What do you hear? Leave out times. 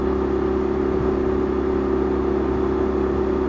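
A 2008 BMW R1200RT's air/oil-cooled flat-twin boxer engine running steadily at highway cruising speed.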